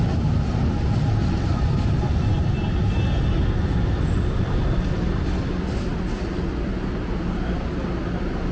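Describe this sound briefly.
An LRT-1 light rail train pulls into an elevated station with a steady heavy rumble of wheels on rail.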